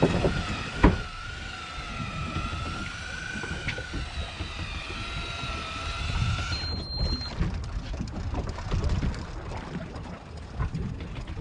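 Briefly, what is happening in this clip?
Electric fishing reel's motor whining as it winds a fish up from deep water.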